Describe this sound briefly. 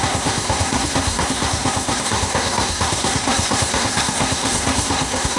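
Scale-model showman's traction engine running and driving a generator, its exhaust hissing with a fast regular beat.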